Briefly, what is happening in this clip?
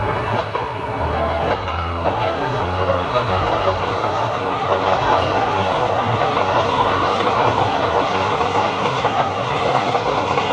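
KiHa 183 series diesel railcar train running past, its diesel engines humming low over the steady noise of wheels on the rails. The engine note swells and fades a few times as the train goes by.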